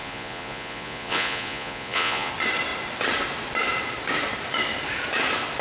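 A steady series of sharp knocks, about two a second, each with a brief ringing tone, starting about a second in.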